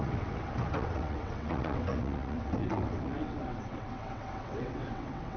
Peñitas, Jardines del Moral, León, Gto., Mexico - Tenería Clavando
A tannery in which the old-style skins are tanned.
A person is heard nailing the skin to a board to immediately put it to dry next to fans that are also heard.
I made this recording on August 8, 2019, at 10:37 a.m.
I used a Tascam DR-05X with its built-in microphones and a Tascam WS-11 windshield.
Original Recording:
Type: Stereo
Una tenería en la que se curten las pieles al estilo antiguo.
Se escucha a una persona clavando la piel a una tabla para enseguida ponerla a secar junto a ventiladores que también se escuchan.
Esta grabación la hice el 8 de agosto 2019 a las 10:37 horas.
Guanajuato, México, 8 August 2019